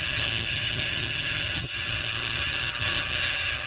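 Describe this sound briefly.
Motorcycle engine running at a steady highway cruising speed, its note drifting only slightly, mixed with heavy wind rush on the mic.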